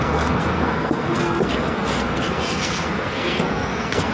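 Steady street noise of road traffic, with two short sharp clicks about a second and one and a half seconds in.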